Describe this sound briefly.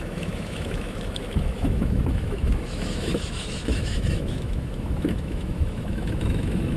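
Wind buffeting the microphone and choppy water slapping against a small fishing boat's hull, with a few brief knocks around the boat.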